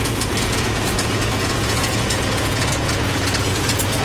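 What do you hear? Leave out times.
Steady, loud drone of a running diesel locomotive heard from inside it.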